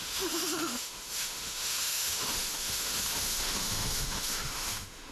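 A goat bleats once briefly, a short wavering call about half a second in, over steady rustling and crunching noise that dies away about four and a half seconds in.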